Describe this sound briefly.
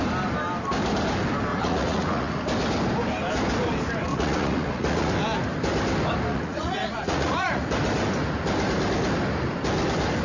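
Shipboard deck-mounted guns firing repeated single shots and short bursts over a steady background noise.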